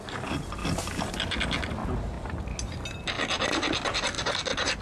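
Rocks scraping and clattering: a dense run of rapid clicks and gritty scratching that grows louder and busier about three seconds in.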